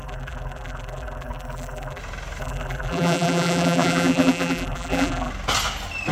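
Old Massey Ferguson tractor engine running with a steady low rumble as it moves, pitched tones rising over it for about two seconds from about two and a half seconds in and again briefly near the end, then the engine sound falls away.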